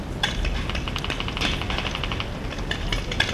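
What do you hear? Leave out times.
Paintball markers firing in rapid strings of shots, a fast clatter of pops that comes and goes in bursts, with the odd louder crack.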